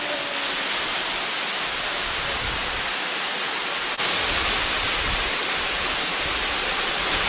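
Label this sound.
waterfall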